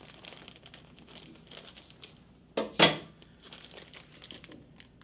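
Plastic package of brown sugar crinkling as it is handled and cut open with scissors, with one loud crackling rip about two and a half seconds in.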